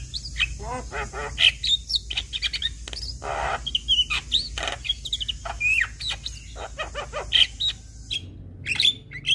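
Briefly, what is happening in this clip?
Javan myna chattering: rapid runs of short whistled notes mixed with harsh, rasping calls.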